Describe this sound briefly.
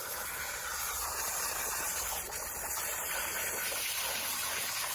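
Garden hose nozzle jetting a steady stream of water into wet soil, a gushing hiss as it washes away the mud.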